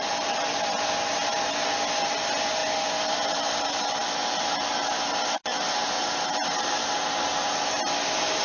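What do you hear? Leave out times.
Homemade propane micro jet burner running steadily: a loud, even rush of the high-velocity air jet and burning propane, with a steady tone running through it, while the combustion can is sustaining its flame.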